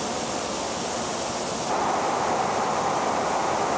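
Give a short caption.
A low steady hum.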